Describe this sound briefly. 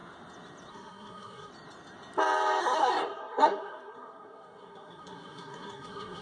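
A diesel locomotive approaching a grade crossing and sounding its air horn in the crossing pattern.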